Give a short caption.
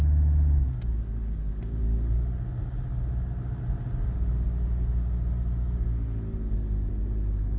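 Renault Laguna III's 2.0 dCi four-cylinder diesel engine heard from inside the cabin while driving.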